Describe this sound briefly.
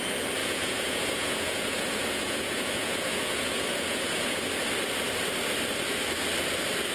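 Inside the cockpit of a BAC Jet Provost in flight: a loud, steady rush of engine noise from its Armstrong Siddeley Viper turbojet mixed with airflow over the canopy.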